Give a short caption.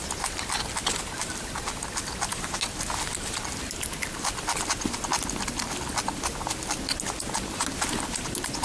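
Close-up eating sounds: a person chewing and crunching a meal of rice, fish and raw greens, with a metal spoon scraping and tapping on bowls. These come as many short, sharp clicks at an irregular pace throughout.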